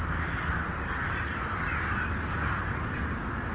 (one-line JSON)
{"date": "2009-01-17 23:16:00", "description": "jackdaws and crows over Dresden Germany", "latitude": "51.05", "longitude": "13.74", "altitude": "118", "timezone": "Europe/Berlin"}